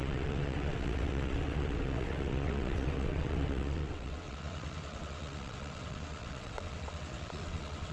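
Low, steady rumble of heavy vehicle noise, loud for the first half and dropping to a lower level about four seconds in.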